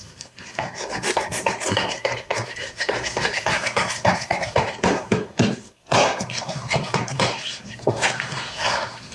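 Handling noise from hands: a run of light, irregular taps, rubs and clicks, with one sharp knock about five and a half seconds in.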